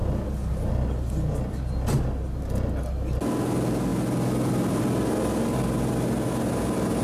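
Ferry engine running with a low steady rumble, with a few faint clicks. About three seconds in it cuts to the ferry under way: a steady engine drone with an even rushing noise.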